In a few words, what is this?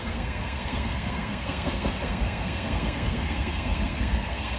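freight train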